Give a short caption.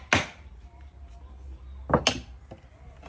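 Handheld electric router running, its whine rising slightly as it comes off the cut.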